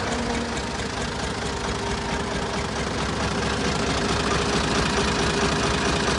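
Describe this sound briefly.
Ford 4600 tractor's three-cylinder engine idling steadily and smoothly.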